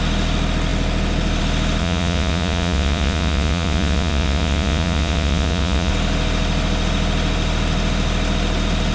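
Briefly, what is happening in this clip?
Compact farm tractor's engine idling steadily.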